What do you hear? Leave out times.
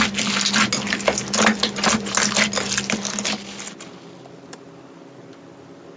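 Hands squeezing and poking crunchy bead slime and foam-bead slime (floam): a dense run of crackling, popping clicks, broken by short quieter gaps between clips.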